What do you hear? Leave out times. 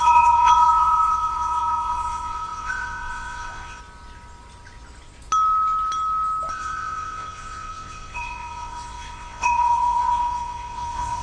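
Wind chimes ringing slowly, a few notes at a time, each sounding on and overlapping the next, with a couple of sharp knocks in between.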